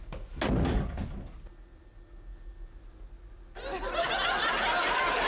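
A door opens with a single thump a little under a second in. From about four seconds, a studio audience laugh track swells into laughter.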